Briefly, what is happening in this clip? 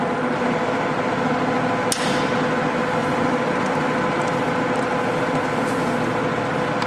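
American Pacemaker engine lathe running under power, its geared headstock and 10 hp drive giving a steady hum and gear whine.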